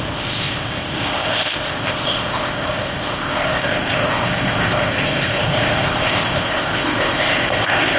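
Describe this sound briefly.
Kitchen knife slicing onion and carrot on a wooden chopping board. The blade knocks sharply on the board at irregular intervals over a steady insect buzz.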